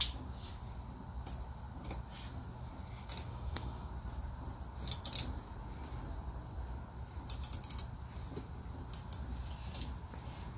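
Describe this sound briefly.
Irregular metallic clicks and clinks of hand tools and parts being worked under a side-by-side, over a steady low hum.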